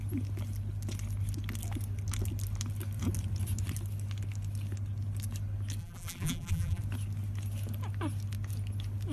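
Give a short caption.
Puppies play-biting and mouthing each other, with many small wet clicks and smacks of chewing. A steady low hum runs underneath.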